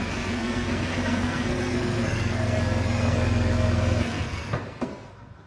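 Dodge Caravan minivan's engine running steadily as it creeps into a garage bay and stops, then cut off about four seconds in, followed by a click or two.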